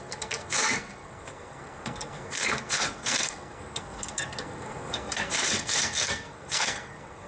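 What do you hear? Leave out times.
Pneumatic air tool running in repeated bursts.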